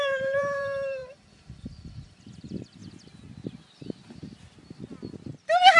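A man's voice in high falsetto holds one long sung note that ends about a second in, followed by faint low scuffs and rustles.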